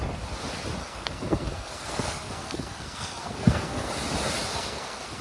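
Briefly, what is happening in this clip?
Wind buffeting the microphone and waves rushing and splashing aboard a sailing yacht under way in about 17 knots of wind.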